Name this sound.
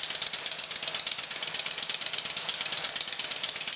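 motorcycle engine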